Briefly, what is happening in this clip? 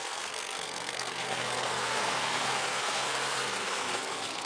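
Monster trucks' supercharged V8 engines running loud as the trucks drive past one after another.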